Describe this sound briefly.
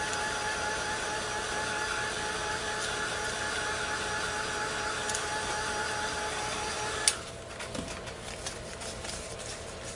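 A handheld craft heat tool blowing steadily with a humming tone, drying a wet painted index card.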